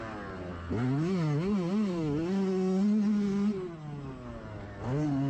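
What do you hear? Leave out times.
Yamaha YZ125X's single-cylinder two-stroke engine, heard from on the bike, revving hard and shutting off again and again. Its pitch sweeps up under throttle and falls away several times as the bike drives out of one turn and backs off into the next.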